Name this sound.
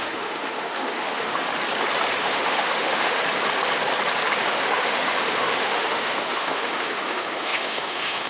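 creek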